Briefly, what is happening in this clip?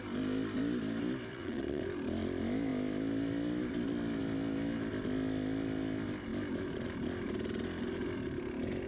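KTM 300 XC two-stroke dirt bike engine pulling at low speed on a steep trail climb, its pitch rising and falling over and over as the throttle is worked.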